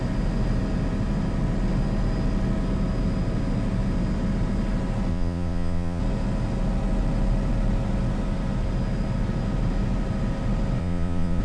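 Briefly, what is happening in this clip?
Helicopter engine and rotor noise heard from inside the cabin in steady flight: a loud, unchanging low hum with several steady whining tones above it.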